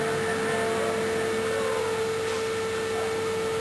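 A steady hum on one unchanging pitch over a constant hiss.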